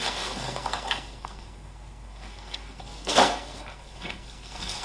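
Cardboard shipping box and its paper packing being handled: rustling and scraping through the first second, then a short, louder rustle a little over three seconds in.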